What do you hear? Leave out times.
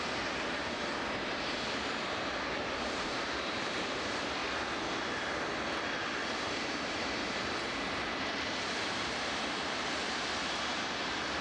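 Aircraft engine noise at an airshow.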